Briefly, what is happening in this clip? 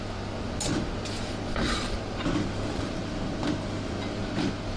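Chinese cleaver cutting cabbage on a thick round chopping block: irregular knocks of the blade striking the block.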